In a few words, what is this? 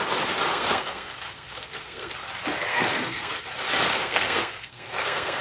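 tissue paper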